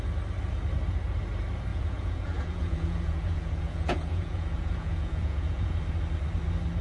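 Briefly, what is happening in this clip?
Heavy diesel machinery running steadily with a low rumble.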